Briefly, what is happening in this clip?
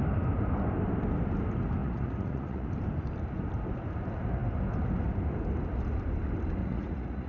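Jet airliner engines.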